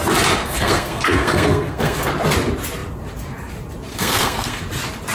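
Groceries being handled: a few light knocks and rustles of packaging, mostly in the first two seconds and again about four seconds in.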